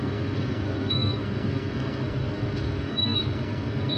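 Electric oven's control panel beeping as its buttons are pressed to set the temperature: three short, high single-tone beeps, about a second in, at about three seconds and near the end, over a steady low hum.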